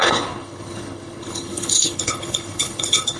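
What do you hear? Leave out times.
A plate clinking and knocking against the rim of a glass salad bowl as food is scraped off it into the bowl.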